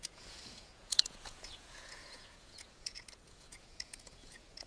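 Hand tool clicking and scraping on bolts as they are unscrewed from the lower housing of a Hangkai 4 hp outboard motor: irregular small metallic clicks, the sharpest about a second in.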